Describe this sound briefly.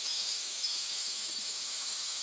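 A few metallic clinks as steel pieces are handled.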